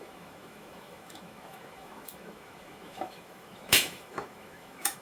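A few light clicks and taps as a small plastic sun visor is handled and pressed into a scale model car's roof liner, the sharpest click about three and a half seconds in, over quiet room tone.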